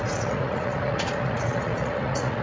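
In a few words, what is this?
mixing bowl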